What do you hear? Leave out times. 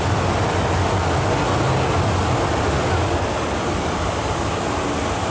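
MTR M-Train electric train pulling out of an underground station behind platform screen doors.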